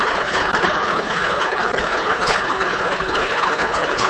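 Lottery ball draw machine running: a steady rush of mixing air and tumbling balls in the clear globe, with a few light clicks of balls striking.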